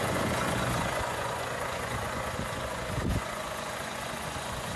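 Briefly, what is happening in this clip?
Volvo FH 500's 13-litre straight-six diesel idling steadily.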